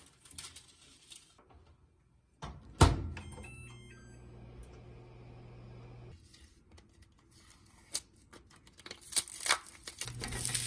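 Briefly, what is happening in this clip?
Curry-seasoned egg mixture sizzling in an oiled square tamagoyaki pan.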